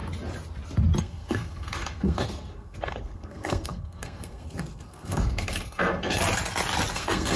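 Irregular knocks and clicks, then a longer stretch of dense scraping and rustling with clatter in it from a little past halfway until just before the end.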